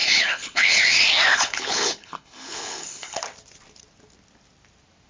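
Cat in a standoff or fight, hissing and letting out loud, rough screeching yowls. The noise is loudest in the first two seconds, trails off fainter, and stops about four seconds in.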